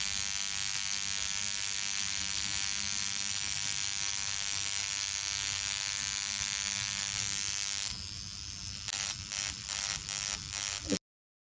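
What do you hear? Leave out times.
High-frequency anti-acne skincare device with a clear glass electrode, buzzing steadily.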